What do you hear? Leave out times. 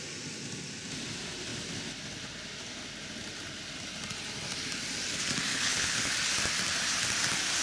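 N gauge model train, a ten-car Micro Ace Keio 9000 series set, running on TOMIX superelevated track: a steady hissing rattle of wheels and motor on the rails.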